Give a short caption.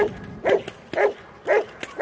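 Working dog barking at a decoy in protection training.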